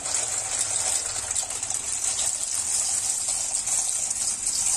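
Water at a rolling boil bubbling and hissing steadily in a steel pot as dry shell macaroni is poured in.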